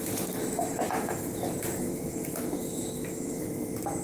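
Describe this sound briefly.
Wooden spatula scraping and knocking against a steel mixer jar as beetroot is scraped out into an aluminium pan of simmering pickle masala: irregular light clicks and scrapes.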